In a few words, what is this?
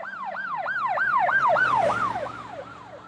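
siren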